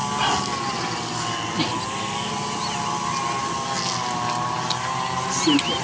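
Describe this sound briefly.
A steady engine drone with a slightly wavering pitch, plus a few faint short clicks.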